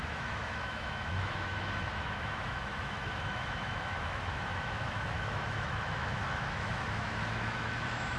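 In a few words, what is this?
jet engine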